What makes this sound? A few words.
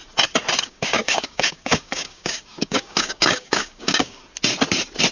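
hand tool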